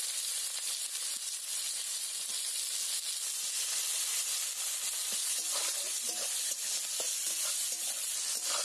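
Sliced onions sizzling in hot oil in a metal kadai, a steady frying hiss. From about halfway, the metal spatula scrapes against the pan as the onions are stirred.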